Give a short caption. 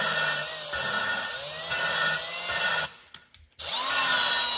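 Steel valve grinding against its seat in lapping compound, spun by a drill on the valve stem.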